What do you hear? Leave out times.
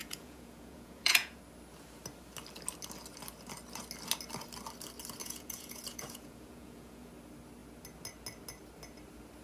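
Metal spoon stirring and scraping through butter, sugar and egg in a ceramic mug, in two long spells of scraping. Sharp clinks of spoon and glass against the mug come through.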